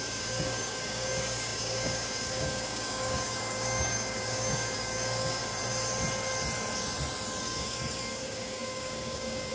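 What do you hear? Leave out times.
Vacuum cleaner running steadily with a high motor whine while it is used to groom a Bernese mountain dog's thick coat.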